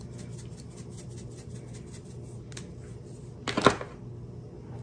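A seasoning shaker being shaken over a bowl of pasta salad: a run of light, quick ticks and rattles, then one louder knock nearly four seconds in.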